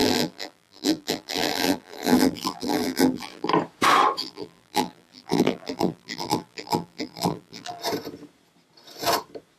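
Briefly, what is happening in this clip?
Sharp hand chisel paring the wooden tenon of a stringed-instrument neck: repeated short scraping cuts taking off shavings, in runs broken by brief pauses.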